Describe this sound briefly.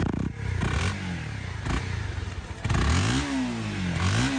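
Honda CBR 250R's single-cylinder engine on its stock exhaust, revved in several blips so the engine note rises and falls repeatedly. The stock muffler keeps it subdued, a sound the owner finds barely audible.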